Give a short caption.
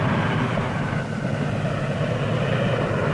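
Propeller airplane engines running steadily on the final approach to landing.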